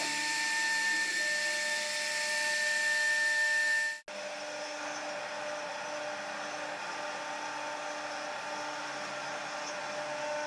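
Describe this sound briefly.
CNC wood router running steadily as it carves, a continuous rushing machine noise with a steady high whine.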